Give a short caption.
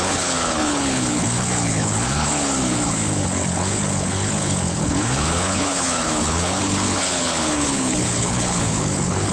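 Derbi Senda 125 Baja's single-cylinder engine through a GPR aftermarket exhaust.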